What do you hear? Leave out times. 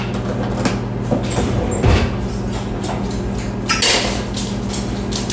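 Pots, a lid and utensils clanking as a pot of noodles on the stove is checked: a few separate clanks.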